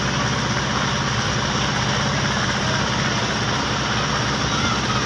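A river boat's engine running steadily while under way, an even low hum with no change in speed.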